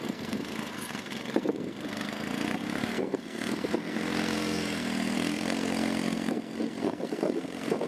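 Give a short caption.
Arctic Cat Wildcat side-by-side's engine working hard as the machine crawls up a steep rock ledge.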